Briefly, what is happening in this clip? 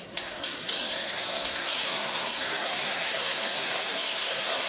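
A large group of children imitating heavy rain with their hands and bodies, a dense steady rushing noise.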